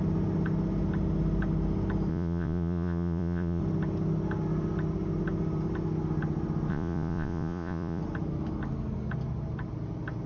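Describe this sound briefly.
Semi-truck engine running, heard from inside the cab.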